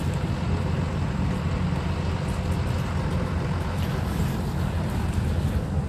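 Ford Escort RS 1600i's 1.6-litre four-cylinder engine idling, heard at the tailpipe as a steady low rumble.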